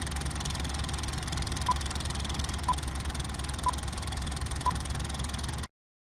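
Film projector running with a fast, steady clatter, with four short countdown-leader beeps about a second apart over it; all of it cuts off suddenly near the end.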